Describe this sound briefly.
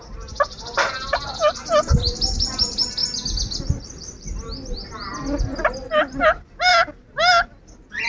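Yellow Indian ringneck parakeet chirping and chattering.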